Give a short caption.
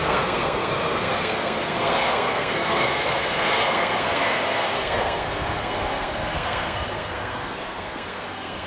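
Boeing 747-400 jet airliner on final approach, its four turbofan engines making a steady roar as it passes.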